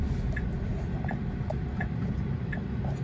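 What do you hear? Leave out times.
Road and tyre rumble inside a Tesla Model 3's cabin, dying away as the car slows to a stop.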